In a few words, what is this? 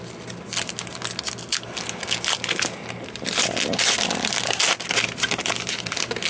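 card pack wrapper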